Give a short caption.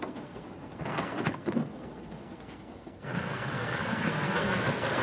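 A few soft knocks.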